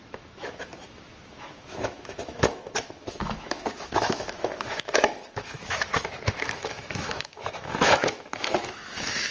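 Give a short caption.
A cardboard toy box being opened by hand and a plastic bag of parts crinkling as it is pulled out.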